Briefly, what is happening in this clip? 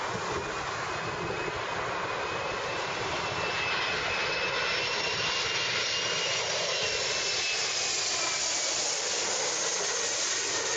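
Regional jets' twin rear-mounted turbofans (GE CF34) on landing approach, passing low overhead.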